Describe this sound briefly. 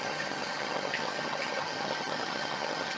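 Homemade used-oil stove burner running with a pressurized flame: a steady rushing hiss of burning oil and air, with a thin steady whine underneath.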